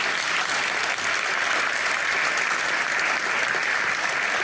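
Audience applauding: dense, steady clapping from a full hall.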